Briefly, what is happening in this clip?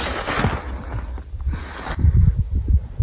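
Footsteps crunching on a snowy trail.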